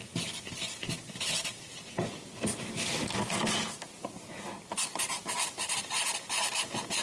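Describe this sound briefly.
Pencil writing on paper.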